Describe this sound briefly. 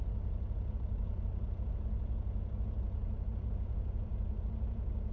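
Heavy truck's diesel engine idling steadily, heard inside the cab.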